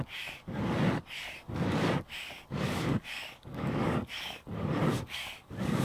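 Wood-and-leather hand bellows pumped into campfire embers, about once a second, each stroke a lower whoosh of air followed by a higher hiss.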